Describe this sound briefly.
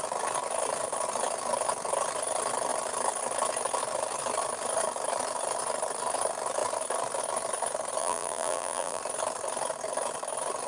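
Tin toy airplane circling a toy globe on its arm, its small motor running steadily and slowly getting quieter.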